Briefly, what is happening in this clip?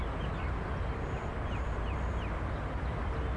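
Countryside dawn ambience: a steady low rumble underneath.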